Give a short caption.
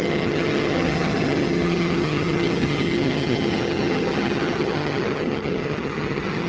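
BMW S1000RR inline-four sportbike with a full Akrapovič exhaust, heard from on board, being ridden hard.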